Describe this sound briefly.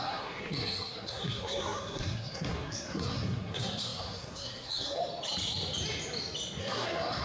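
A basketball being dribbled on a hardwood gym floor, a series of low thuds, with voices of players and spectators carrying through the large, echoing gym.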